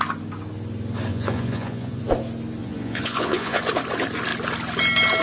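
Hands swishing and scrubbing a small toy bus in a basin of soapy water. A few light knocks at first, then steady sloshing and splashing from about three seconds in.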